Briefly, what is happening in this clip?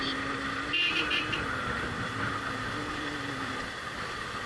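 Yamaha FZ25 single-cylinder motorcycle engine running on the move, its note rising and falling, over steady wind and road noise.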